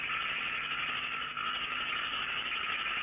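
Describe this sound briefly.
Dense night chorus of small frogs, banded bullfrogs among them, calling together with crickets. It is a loud, steady, rattling trill that never pauses.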